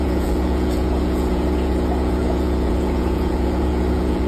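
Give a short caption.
Aquarium air pump humming steadily, with a light hiss of bubbles from the air stone in the tank.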